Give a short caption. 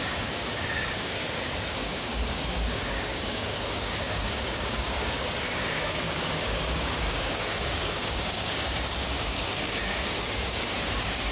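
Steady rush of falling water, like a waterfall, as an even hiss.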